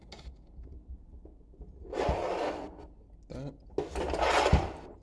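Standoffs being fitted by hand to a mounting plate propped against a wooden board: two rubbing, scraping sounds about a second long, about two and four seconds in, each with a dull knock.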